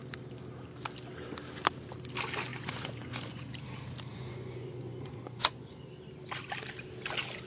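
A hooked largemouth bass thrashing and splashing in shallow water at the bank as it is landed by hand, in two bursts of splashing, about two and a half seconds in and again near the end, with a few sharp clicks over a steady low hum.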